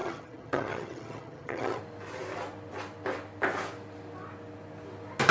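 A kitchen knife cutting salad vegetables on a board: short scraping, chopping strokes at an uneven pace of about one a second, the loudest one near the end, over a faint steady hum.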